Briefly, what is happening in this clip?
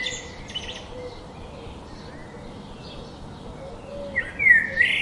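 Bird chirping.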